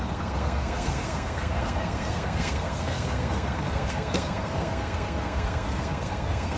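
Tractor-trailer truck's diesel engine running at low speed while the rig creeps forward, a steady low rumble with a few short faint hisses.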